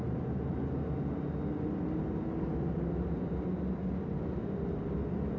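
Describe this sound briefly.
Airliner engines heard from inside the cabin during taxi: a steady whine and hum.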